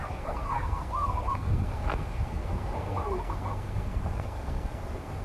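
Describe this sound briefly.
Birds calling in short wavering, warbling phrases several times over, with a steady low rumble underneath.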